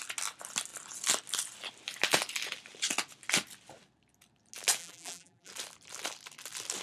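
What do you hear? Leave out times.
Plastic wrapping around a small memo pad crinkling rapidly as it is handled and pulled open.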